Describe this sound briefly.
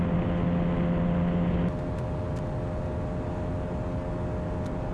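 Single-cylinder sport motorcycle engine running flat out at a steady high speed, its pitch holding level.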